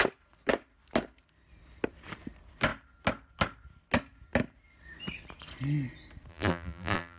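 Rubber mallet striking the cast alloy sump of a 2.0 CDTI diesel engine to break its seal and free it once the bolts are out: about a dozen sharp blows, roughly two a second, with a short pause a little past halfway.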